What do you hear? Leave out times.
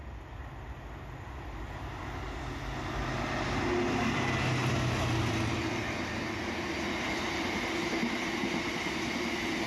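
A freight train of cement hopper wagons passes on the line.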